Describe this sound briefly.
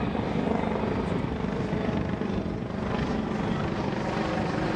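Steady drone of an aircraft engine, with crowd voices underneath.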